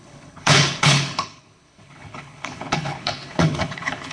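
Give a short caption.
Irregular sharp plastic clicks and knocks from a laptop and small tools being handled and set down on a desk.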